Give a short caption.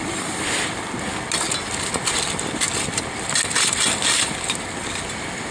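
Small stick fire burning in a stainless-steel SOTO Tetra ST-941 mini fire stand, crackling and snapping.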